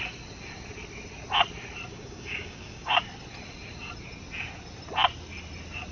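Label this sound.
frog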